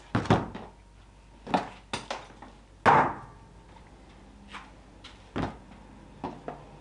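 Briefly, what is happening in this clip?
Sharp clicks from a hand wire stripper stripping red and black solar panel cable.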